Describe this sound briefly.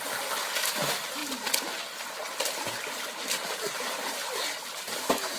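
Water splashing in an above-ground pool as children swim, kick and splash one another, with many short, sharp splashes over a constant churning of the water.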